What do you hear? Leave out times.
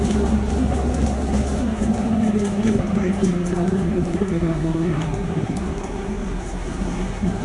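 A route bus's diesel engine and drivetrain running, heard from inside the passenger cabin as the bus slows to pull into a station stop.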